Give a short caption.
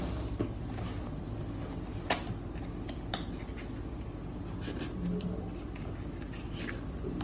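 Cardboard packaging being handled.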